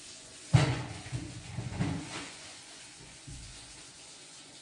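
Tap water running into a kitchen sink as vegetables are washed, with a sharp knock about half a second in and a little clatter after it.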